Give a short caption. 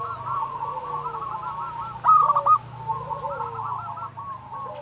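Zebra dove (perkutut) cooing.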